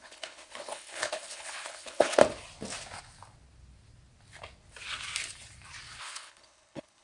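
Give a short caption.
Paper pages of a handmade booklet rustling and crinkling as they are handled, turned and folded closed.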